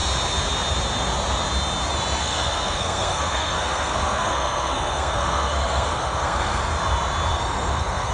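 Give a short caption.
Small quadcopter drone flying overhead, its propellers giving a steady whine, with wind rumbling on the microphone.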